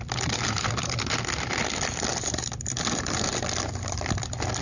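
Plastic chip bag crinkling and crackling as it is gripped and pulled at a corner by hand, a struggle to tear it open, with a brief pause a little under three seconds in.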